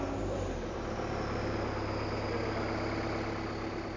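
Aircraft tractor (tug) running steadily as it moves an A350 fuselage on its nose wheel, a low machine hum with a faint high whine that slowly drops in pitch.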